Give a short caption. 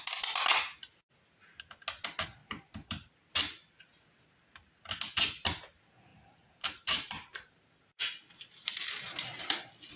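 Blue masking tape being handled, rubbed down and trimmed on a clear plastic car-window part with gloved hands.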